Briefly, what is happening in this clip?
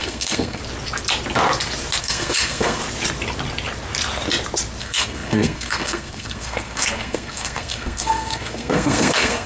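Snow crab legs being cracked and pulled apart by hand, with wet chewing and lip-smacking.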